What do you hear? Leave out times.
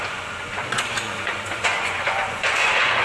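Steel block-ice cans clanking and scraping against metal over a steady machine hum. There are scattered knocks and louder stretches of rushing, scraping noise.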